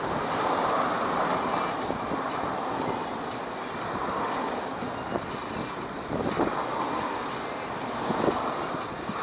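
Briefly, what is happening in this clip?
Heavy truck's diesel engine running as the tractor unit slowly pulls a loaded lowboy trailer.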